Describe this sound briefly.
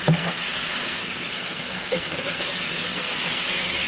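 Kitchen faucet running onto a metal drip tray in a stainless sink while the tray is scrubbed with a sponge. A few light knocks come from the tray being handled.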